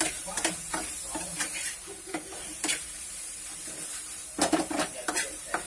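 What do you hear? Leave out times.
Shrimp and pork sizzling in a frying pan while a spatula stirs and turns them.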